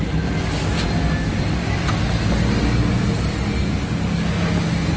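Steady low engine rumble, like an idling motor, with a couple of faint clicks about one and two seconds in.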